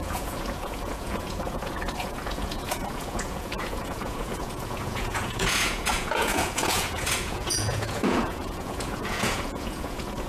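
Mostly quiet: a wooden spoon stirring spicy braised chicken stew in a pot, with a few short mouth sounds from tasting the sauce off the spoon about five and a half to eight and a half seconds in.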